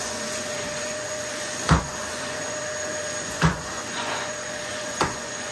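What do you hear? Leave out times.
Dyson DC08 Telescope cylinder vacuum cleaner running steadily with a high whine while its floor head picks up dust and debris from a carpet.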